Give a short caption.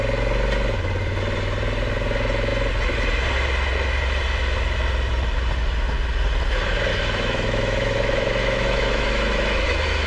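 Motorcycle engine running under way, its note shifting a few times.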